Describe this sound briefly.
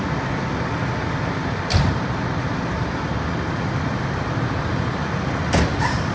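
Aerial ladder fire truck's diesel engine idling steadily.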